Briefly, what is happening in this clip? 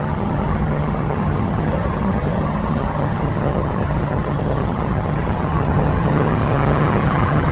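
Skatebolt Tornado electric longboard cruising on pavement: a steady rush of wheels rolling on asphalt mixed with wind on the microphone.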